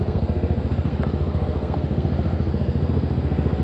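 Small boat engine running steadily, with a fast, even pulsing beat.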